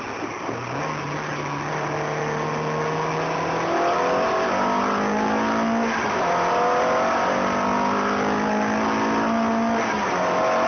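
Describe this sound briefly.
Car engine heard from inside the cabin at track speed, the revs climbing and falling again and again as it is driven hard through gear changes, braking and corners, over steady road and wind noise.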